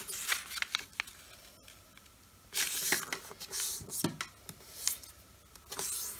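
Square of origami paper rustling and sliding on a wooden tabletop as it is folded corner to corner into a triangle and the crease is smoothed down. The sound is faint and comes in short, uneven bursts, the longest about two and a half seconds in, with a few small clicks.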